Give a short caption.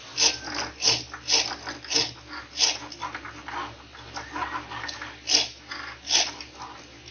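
Cricut Maker cutting machine running a cut.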